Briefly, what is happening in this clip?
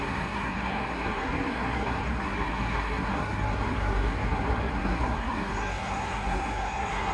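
Inside a HÉV suburban train carriage with open windows: a steady rolling rumble and rattle.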